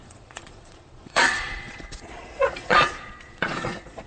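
Steel parts of a heavy-duty sprayer jack clanking as a bottle jack is set in and a pin is moved. One sharp metal clank about one and a half seconds in rings on briefly, then three lighter knocks follow.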